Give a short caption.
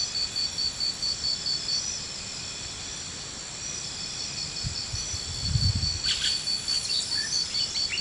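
Insects trilling.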